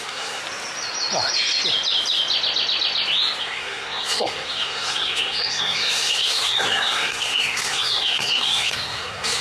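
Songbirds singing in woodland: a fast run of high repeated notes that falls in pitch over about two seconds, then varied high chirping phrases, with a few faint knocks.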